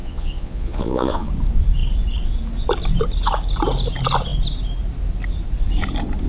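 A run of short, sharp animal calls, bunched between about one and four and a half seconds in, with a few more near the end, over a steady low rumble.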